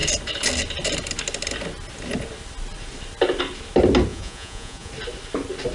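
A 10 mm socket wrench clicking and rattling on a car battery's terminal clamp nut as the battery is disconnected, with a quick run of small metallic clicks. Then two louder dull knocks about three and three and a half seconds in.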